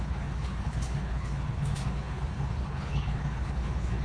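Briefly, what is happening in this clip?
Steady low rumble of a JR West 227 series 1000 electric train running along the line, heard from inside the passenger car.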